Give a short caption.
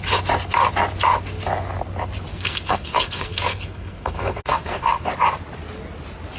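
Round hand stone crushing and grinding red and green chillies on a flat stone slab.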